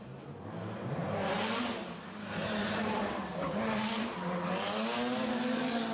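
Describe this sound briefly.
Sports car engine revved hard again and again, its pitch rising and falling, with tyres squealing as the car slides past in a drift.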